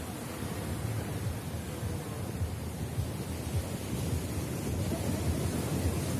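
Sea surf breaking and washing up the sand in a steady rush, with wind rumbling on the microphone; it grows a little louder near the end.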